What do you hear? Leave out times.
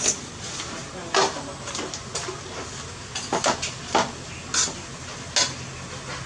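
Metal spatula knocking and scraping against a steel wok while greens are stir-fried.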